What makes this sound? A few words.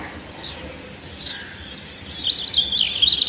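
birds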